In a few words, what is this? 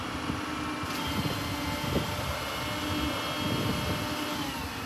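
garbage truck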